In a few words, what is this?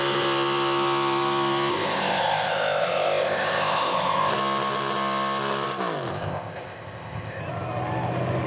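truck engine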